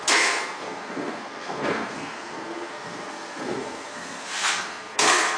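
A steel drywall knife scraping against a mud pan, cleaning off joint compound: two loud, sharp scrapes about five seconds apart, each fading within half a second, with softer scraping strokes between them.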